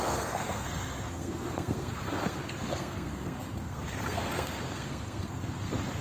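Small waves lapping on a sandy shore, mixed with wind on the microphone, with a few faint taps about one and a half and two and a half seconds in.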